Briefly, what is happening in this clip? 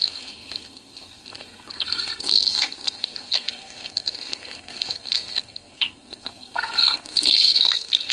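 Hands slapping and smoothing wet mud, with soft squelches and splashes.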